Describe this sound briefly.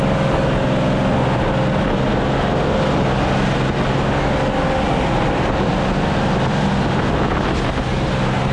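Boat engine running steadily underway, with wind buffeting the microphone.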